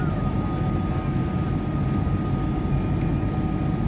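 Steady cabin noise inside an Airbus A380 as it lines up on the runway before takeoff: an even low rumble with a constant thin whine above it.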